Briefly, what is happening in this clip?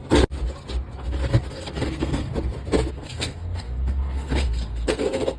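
Utility knife slicing through a corrugated cardboard box, with irregular scraping, rubbing and handling of the cardboard and scattered clicks.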